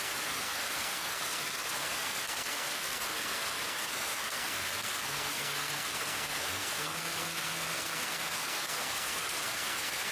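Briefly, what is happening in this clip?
Heavy rain pouring down, a steady dense hiss of drops.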